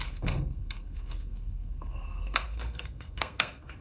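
An irregular string of small plastic clicks and taps from a Blu-ray case as a disc is handled and pressed onto the case's centre hub.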